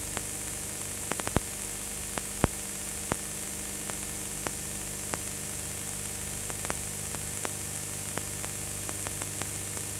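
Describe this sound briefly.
Steady electrical hum and hiss with scattered, irregular clicks and crackles: the noise floor of an old film transfer, carrying no live sound from the scene.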